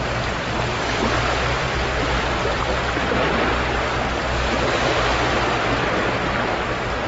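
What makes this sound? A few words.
ocean waves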